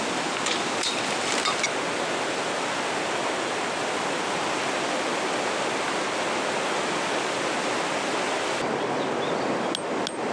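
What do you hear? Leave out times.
Steady rush of a flowing stream, with a few faint chirps early on. Sharp clicks and knocks of camp gear being handled come and go.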